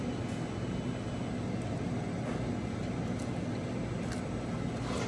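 Steady low mechanical hum of background machinery with an even level, with a few faint clicks near the end.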